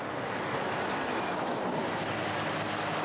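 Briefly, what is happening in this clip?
A truck engine starts and pulls away, its pitch rising as it accelerates.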